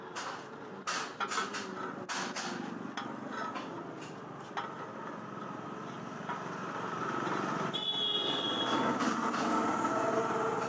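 Sharp metallic clinks and knocks as a flat iron bar is worked against the steel pins and plate of a hand-operated scroll-bending jig, mostly in the first few seconds. From about halfway a steady mechanical drone, like a passing motor vehicle, grows louder.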